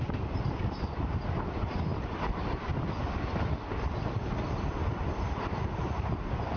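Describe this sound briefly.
Vande Bharat electric train passing close alongside on the next track, a loud steady rush of wheels on rail with light clicking, heard from another moving train.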